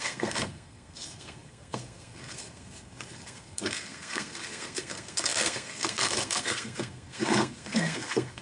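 Rustling and crackling of artificial pine picks as they are handled and pushed into the foam inside a small wooden sleigh, with small irregular clicks, busier in the second half.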